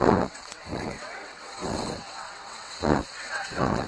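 Several short shouts carrying across an open football pitch, about a second apart, the first the loudest.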